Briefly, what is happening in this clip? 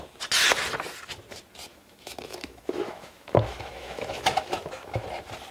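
Pages of a paper art magazine being turned and handled.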